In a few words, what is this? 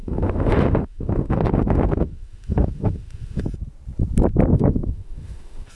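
wind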